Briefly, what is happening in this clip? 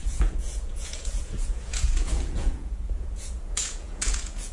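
Aerosol spray-paint can hissing in many short bursts, quick taps of the nozzle with a few longer sprays, over a steady low rumble.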